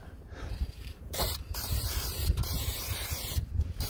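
Aerosol can of Fluid Film undercoating spraying with a steady hiss, in several bursts with brief pauses. The spraying starts about a second in.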